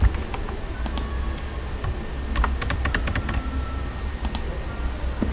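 Computer keyboard keystrokes and mouse clicks, scattered and in short clusters, over a steady low hum.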